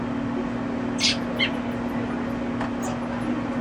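Two brief high squeaks from a baby big brown bat as it is syringe-fed, about a second in and half a second apart, over a steady low hum.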